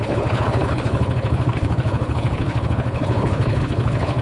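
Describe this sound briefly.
Zongshen 15 hp single-cylinder four-stroke engine of a motorized towing sled idling steadily with an even pulsing beat while the machine is tipped over on its side. It keeps running: on this side the tilt does not trip the oil-level sensor, which the owner says stalls it when tipped the other way.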